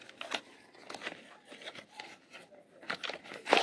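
Small paperboard charger box handled and slid open: the inner tray of a Samsung 25W USB-C adapter box scraping out of its sleeve, in scattered short scrapes and rustles, the loudest near the end.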